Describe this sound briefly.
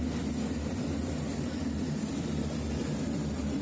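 Berlin U-Bahn H-series train entering an underground station and running past along the platform: a loud, steady rumble of wheels on rail.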